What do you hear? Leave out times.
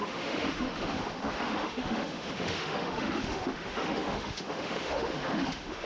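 Kayak paddle strokes through calm sea water, with splashing and dripping from the blades, under wind blowing on the microphone.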